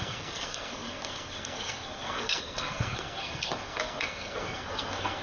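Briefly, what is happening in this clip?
A few sharp clicks and taps as glass bottles and dishes are handled on a wooden table, over faint bird calls.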